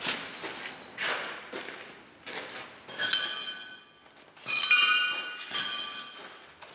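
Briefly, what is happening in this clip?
Cut steel strips clanging against metal, about a dozen knocks, each ringing on briefly at a few clear pitches.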